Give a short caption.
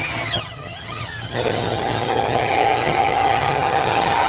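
Electric motor and gear whine of a 1/10-scale RC crawler driving.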